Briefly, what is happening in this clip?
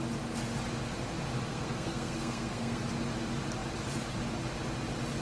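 Outdoor unit of a Carrier heat-pump air conditioner running in cooling mode: a steady compressor hum with fan noise, and a few faint ticks. The compressor is still running while the high-side service valve is closed to pump the R22 refrigerant down into the outdoor unit.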